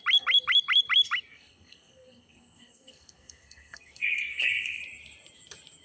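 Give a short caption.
White-headed munia chirping.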